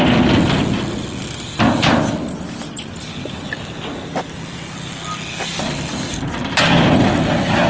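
BMX bike on skatepark concrete and rails: a sharp clack, then tyre rolling noise that fades, a couple of knocks about one and a half seconds in, and near the end a scraping grind that lasts about a second and a half.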